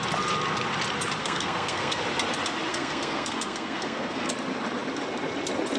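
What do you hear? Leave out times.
Passenger train hauled by a diesel locomotive arriving and rolling past along the platform, a steady rumble with wheels clicking over the rail joints.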